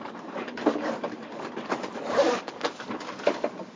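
Rustling and light clicks of gear being handled, with one longer rasp about two and a half seconds in.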